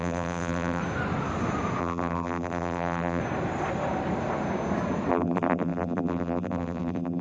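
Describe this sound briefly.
Jet noise from a formation of BAE Hawk Mk132 jet trainers flying an aerobatic display.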